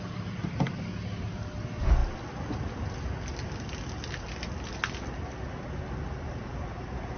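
A vehicle engine idling steadily, with two thumps and a run of light clicks over it, as from a hose and its fittings being handled.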